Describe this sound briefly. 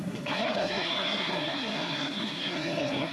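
A rushing, motor-like noise with a faint high tone.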